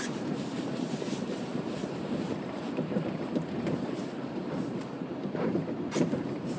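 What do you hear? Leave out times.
Steady low rumble of a car driving at highway speed, heard from inside the cabin: tyre and engine noise, with a few brief clicks.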